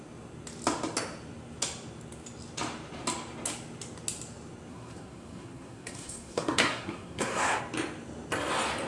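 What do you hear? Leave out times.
Jointed 3D-printed plastic finger segments of a Modular Flexy Hand 2 prosthetic hand clicking and clacking as they are handled and taken apart, in scattered clusters of small sharp clicks.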